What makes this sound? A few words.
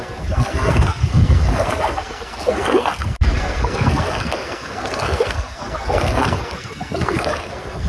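wading footsteps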